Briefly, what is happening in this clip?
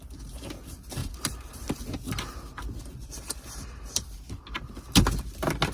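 Scattered plastic clicks, knocks and rattles of wiring connectors being unclipped from a Nissan Pathfinder's gear shifter assembly by hand.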